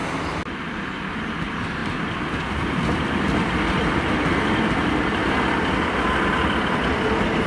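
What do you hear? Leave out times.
Diesel multiple-unit train, a Class 150 Sprinter coupled to a Class 142 Pacer, running past close by on the rails.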